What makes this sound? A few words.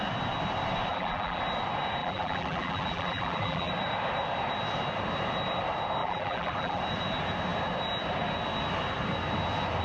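jet engine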